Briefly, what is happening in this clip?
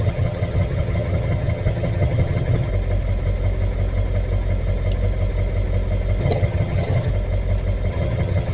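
An engine idling steadily, a low, evenly pulsing rumble.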